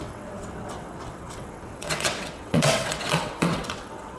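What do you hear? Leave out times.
Scattered clicks and taps of a screwdriver working the terminal screws of miniature circuit breakers and of wires being pulled from a plastic panel board.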